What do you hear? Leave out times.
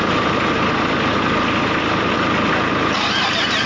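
Freshly rebuilt Lycoming O-540 horizontally opposed six-cylinder aircraft engine running on a test stand with its propeller turning.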